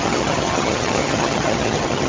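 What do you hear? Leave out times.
Fast-flowing mountain creek rushing over rocks: a steady whitewater rush.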